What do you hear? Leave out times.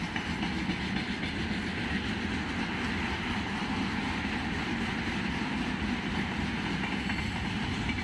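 Freight train's tank cars and pipe-carrying flatcars rolling past: steady noise of steel wheels on the rails with a clatter over the rail joints.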